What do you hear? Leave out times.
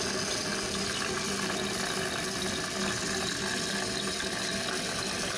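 Dual-flush toilet cistern refilling after a half flush: a steady hiss of water running in through the fill valve.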